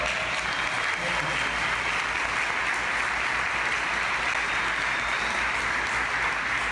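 Audience applauding: many hands clapping together in a steady, even wash of applause.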